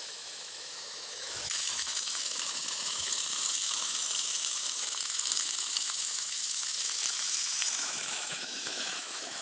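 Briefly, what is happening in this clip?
Water gushing from a hose onto muddy soil, a steady rushing splash.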